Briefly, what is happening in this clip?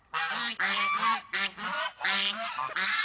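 A flock of domestic geese honking, many calls overlapping.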